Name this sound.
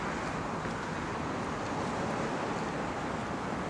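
ambient noise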